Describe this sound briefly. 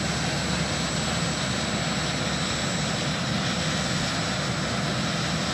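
Sikorsky S-61A helicopter's twin turboshaft engines running with the rotors turning while it sits on the ground before takeoff: a steady high turbine whine over a low rumble, unchanging throughout.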